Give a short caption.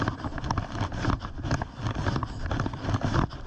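Tall dry grass and weeds rustling and swishing against legs and a body-worn camera, with footsteps, as a person walks briskly through an overgrown field; a steady crackling rustle over a low rumble.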